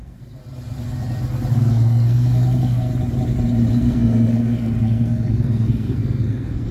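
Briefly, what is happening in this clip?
Passing car engines at walking pace.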